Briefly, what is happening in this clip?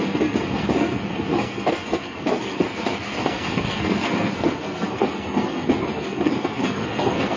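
Pakistan Railways passenger train heard from an open coach window as it gathers speed: the steady rumble of steel wheels on the rails, with the clickety-clack of the rail joints running through it.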